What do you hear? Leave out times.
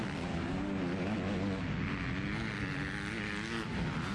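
Motocross dirt bike engines revving hard and easing off as the bikes ride a dirt track, their pitch rising and falling over and over through the gear changes.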